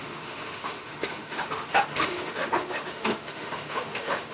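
Rain on a corrugated roof: a steady hiss with irregular sharp taps of drops.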